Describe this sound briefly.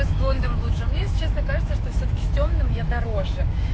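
Steady low road rumble inside a moving car's cabin.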